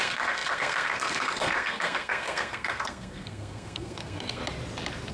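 Audience applauding, dying away about three seconds in, followed by a few scattered claps or clicks.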